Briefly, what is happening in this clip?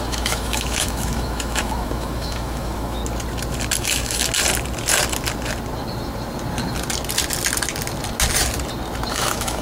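Foil Panini Select trading-card packs being torn open and their wrappers crinkled as the cards are handled: faint, scattered rips and rustles over a low hum.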